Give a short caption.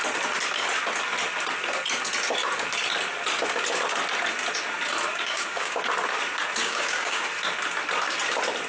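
Glass marbles clattering and rolling through a marble run built of cardboard tubes and popsicle sticks: a dense, steady stream of small clicks and rattles.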